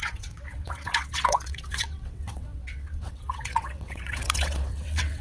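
Leafy greens being washed by hand in a metal basin of water: irregular splashing and dripping water.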